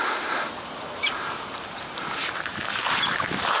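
A few brief, faint calls from Arctic terns flying overhead. Crunching footsteps on a gravel path begin about three seconds in.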